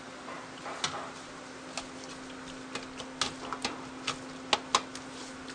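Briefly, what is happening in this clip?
A metal ladle and spatula clinking and scraping against a stainless steel colander bowl as braised pork is scooped out.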